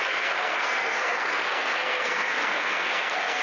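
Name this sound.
applause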